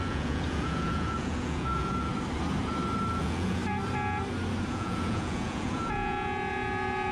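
Diesel engines of a mining haul truck and a Liebherr hydraulic mining excavator running steadily, with the truck's reversing alarm beeping about once a second as it backs in to be loaded. A horn gives two short toots about four seconds in, then a long blast from about six seconds on.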